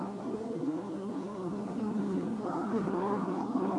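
Jet fighter engine noise: a steady, deep rushing rumble that swells a little about two seconds in.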